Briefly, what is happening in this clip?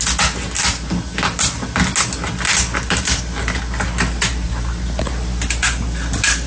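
Kitchen shears snipping and cracking through a cooked Australian lobster's shell.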